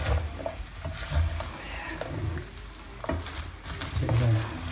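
Red silicone spatula stirring caramel-coated popcorn in a small nonstick frying pan: the sticky kernels rustle and scrape, with scattered clicks of the spatula knocking the pan.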